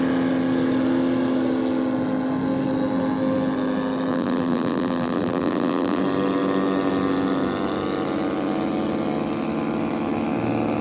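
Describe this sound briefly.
Radio-controlled model airplane engine droning steadily in flight.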